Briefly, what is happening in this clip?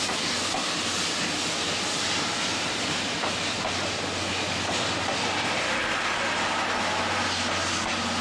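Steam-hauled passenger train pulling away and rolling past at slow speed: steady steam hiss and exhaust noise.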